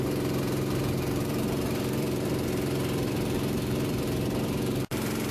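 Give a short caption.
Motor launch's engine running steadily under way.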